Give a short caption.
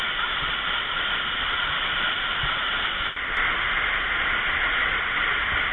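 Waterfall pouring into its plunge pool: a steady rushing noise.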